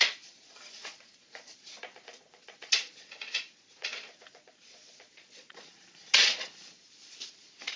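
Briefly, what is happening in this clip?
Copper tubing being bent by hand around a round form, clinking and scraping against the form, the other coils and the steel table in irregular clicks.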